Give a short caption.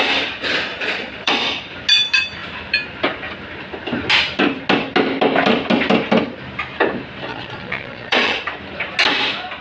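Hammer blows on a steel bar held against a car's bent front end, knocking the collision-damaged panel back into shape. Scattered strikes.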